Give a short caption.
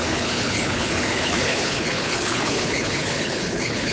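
CSX double-stack intermodal freight train passing close by: a steady, loud noise of steel wheels rolling on the rails, with clacks over the rail joints and a faint, thin wheel squeal.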